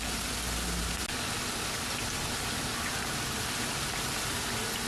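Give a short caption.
Batter-coated chicken gizzards frying in hot oil in a pan: a steady sizzling hiss with scattered sharp pops and crackles.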